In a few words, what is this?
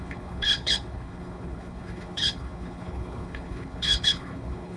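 conure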